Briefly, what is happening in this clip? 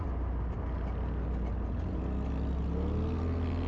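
Polaris RZR Turbo S side-by-side's turbocharged twin-cylinder engine running hard, its pitch climbing and falling several times as the throttle is opened and eased, heard from inside the cab.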